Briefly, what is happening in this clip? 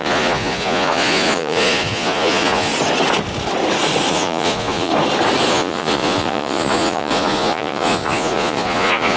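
A 15-inch gauge steam locomotive pulling away slowly with its train.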